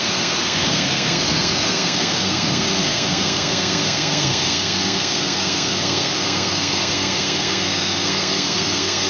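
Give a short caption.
Techno HDS CNC router running, a steady mechanical hum.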